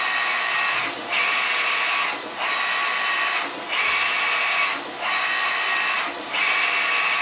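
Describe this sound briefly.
Garment inkjet printer printing onto a T-shirt.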